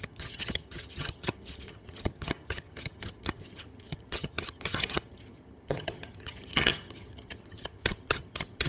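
A deck of cards being shuffled and handled: a run of quick, irregular clicks and riffles, with a short pause a little past halfway.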